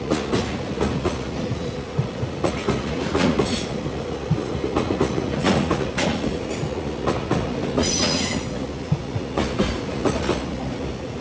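Container flat wagons of a freight train rolling past steadily, with wheels clacking over rail joints and brief high wheel squeals, the loudest about seven and a half seconds in.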